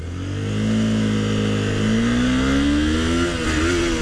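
Honda CBR250R's single-cylinder engine pulling away from a standstill in first gear, its pitch rising steadily for about three and a half seconds and then dipping briefly near the end before climbing again. Wind noise grows behind it as the bike gathers speed.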